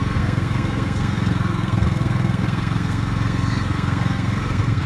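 An engine running steadily nearby, a low, even drone that does not change.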